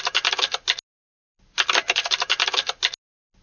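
Computer keyboard typing: quick runs of keystrokes, about ten a second, each run lasting a second or so, with short pauses between runs. A new run starts near the end.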